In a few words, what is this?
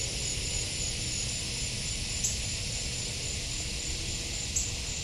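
crickets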